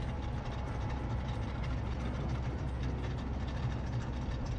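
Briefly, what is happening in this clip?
Kubota tractor engine running steadily under load with its PTO-driven levee-plastering machine turning, the rotor churning and packing wet soil into the paddy ridge: a loud, even mechanical drone with a low engine hum beneath.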